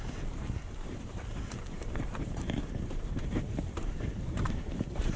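Wind rumbling on the microphone of a mountain bike's ride camera, with the tyres rolling over rock and gravel and the bike clicking and rattling over bumps. The sound cuts off suddenly near the end and comes back quieter.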